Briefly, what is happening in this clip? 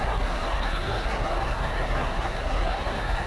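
Footsteps on a paved footpath over a steady outdoor rush with a low rumble, and a faint high pulsing trill in the background.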